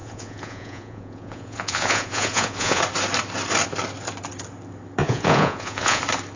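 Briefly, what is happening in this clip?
A paper seasoning packet being cut open with kitchen scissors and handled.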